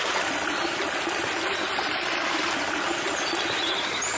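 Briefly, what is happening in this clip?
Steady rushing of running water, as from a forest stream.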